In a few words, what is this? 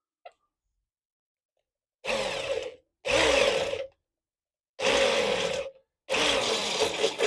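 power drill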